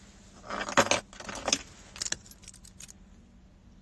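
A keychain jangling and clinking as it is picked up and handled, in several short bursts over the first three seconds.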